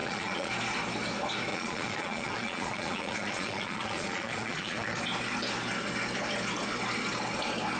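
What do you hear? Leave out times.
Steady rushing noise with a faint constant hum under it, unchanging throughout.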